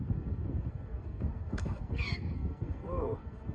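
Australian magpie dive-bombing a cyclist, striking his bike helmet with a single sharp whack about halfway through, followed at once by a high squawk and another call near the end. Wind and riding rumble run underneath.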